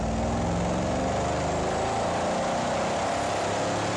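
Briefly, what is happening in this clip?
Mercedes-Benz E63 AMG 4MATIC's twin-turbo V8 in a dyno run.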